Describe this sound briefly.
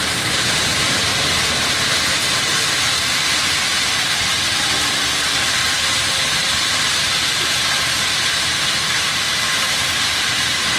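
Chopped onions frying in hot oil in a steel kadhai on a gas burner: a steady sizzle.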